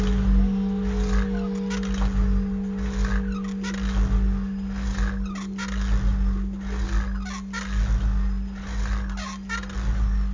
Rue Jean Jaurès, Haspres, France - Haspres - Département du Nord église St Hugues et St Achere - volée cloche Aîgüe.
Haspres - Département du Nord
église St Hugues et St Achere
volée cloche Aîgüe.
Hauts-de-France, France métropolitaine, France, 19 April 2021